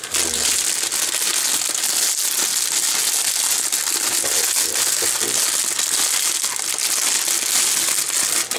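Clear plastic accessory bag crinkling and rustling without a break as it is handled and opened, with small metal parts clinking inside it.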